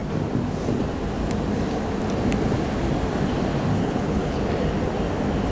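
A steady low rumbling noise, with no speech. It builds slightly over the first second and then holds level, with a few faint ticks.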